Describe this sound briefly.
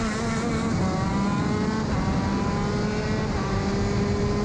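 TM K9C 125cc two-stroke shifter kart engine running hard at race pace, its revs climbing and falling again and again through the corners.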